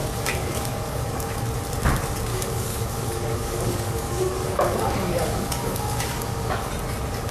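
Fried rice sizzling on a steel teppanyaki griddle while metal spatulas scrape and clack against the plate, with a few sharp clacks, the loudest about four seconds in.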